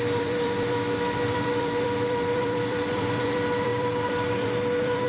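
450XHD air-turbine spindle on a robot arm milling a composite block at high feed: a steady whine of several held tones over a loud rushing hiss of exhaust air and cutting.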